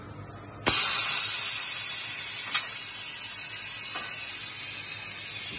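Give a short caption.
Bottle-filling machine running with a steady low hum.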